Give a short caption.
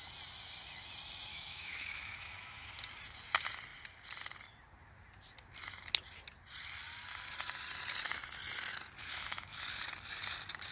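Small electric drive motors and plastic gears of a cheap toy RC stunt car whirring in spurts as it is driven, stopping and starting several times, with three sharp clicks along the way.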